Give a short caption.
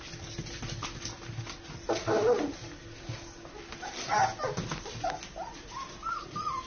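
Young puppies, about three weeks old, whimpering.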